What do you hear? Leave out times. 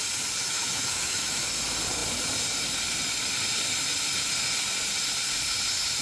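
Steady hiss of steam escaping from a small steam tank locomotive standing at rest.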